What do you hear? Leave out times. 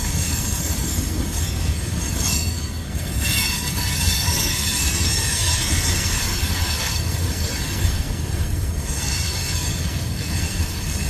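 Empty rock hopper cars of a Union Pacific freight train rolling past, their steel wheels rumbling steadily on the rails, with a high steady wheel squeal.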